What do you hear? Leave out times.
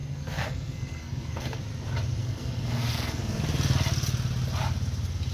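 An engine running at a steady idle, a low pulsing rumble.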